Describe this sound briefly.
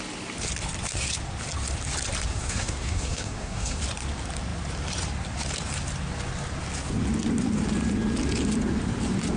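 Cattail leaves rustling and crackling with small irregular clicks as they are twisted by hand into cordage.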